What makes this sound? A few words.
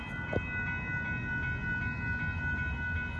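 crossing bell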